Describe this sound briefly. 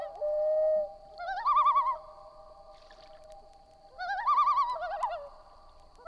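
Common loon calling.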